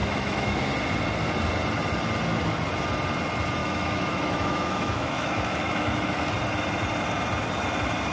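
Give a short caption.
Electric winch on a tow pickup running steadily as it hauls a motorcycle up a loading ramp.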